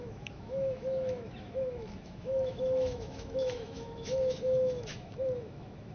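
A dove cooing: a run of about a dozen short, low, soft notes on one pitch, some in pairs, ending about five and a half seconds in.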